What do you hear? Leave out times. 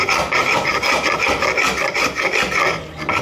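A small hand hatchet scraping and chipping dried tile adhesive off a concrete floor in rapid repeated strokes, with gritty rasping against the concrete.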